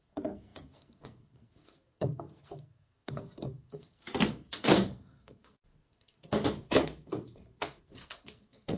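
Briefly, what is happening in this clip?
Steel pry bars levering a wooden boat hull up off its plywood building forms.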